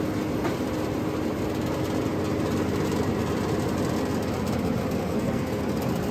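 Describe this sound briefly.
Bandit 12XPC chipper's engine running steadily at a constant speed: an even mechanical hum with several steady low tones.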